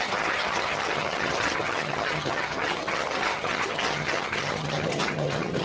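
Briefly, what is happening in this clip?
Audience applauding in a hall.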